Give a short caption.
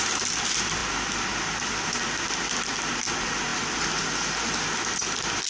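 A few faint clinks and light scrapes of a spoon adding gram flour to a steel mixing bowl of chopped onion and coriander, over a steady low hiss.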